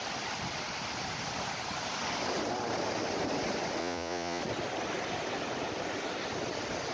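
Small sea waves breaking and washing in over the shore: a steady rush of surf that swells a little as a wave breaks about two and a half seconds in.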